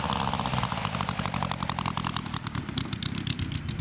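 Kolm 310 cc four-cylinder inline four-stroke model aircraft engine running throttled back as the model lands and rolls out. Its separate firing pulses can be heard as a fast, even beat.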